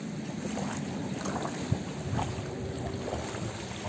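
Shallow sea water lapping and washing on a pebble shore, a steady watery wash with a few small clicks, one sharper about two seconds in.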